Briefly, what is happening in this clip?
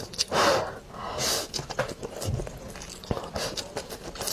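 Close-miked eating of spicy instant noodles: slurps that suck the noodles in, and wet chewing and smacking.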